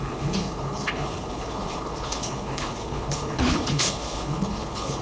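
A steady low hum, with one sharp knock about two-thirds of the way in and a softer knock just after it.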